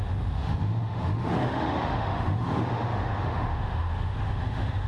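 1965 Dodge Dart GT's V8 engine running steadily, with a brief swell in the sound about one and a half seconds in.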